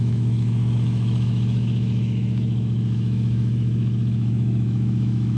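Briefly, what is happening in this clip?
Engine of a full-track swamp buggy running as it drives across the marsh.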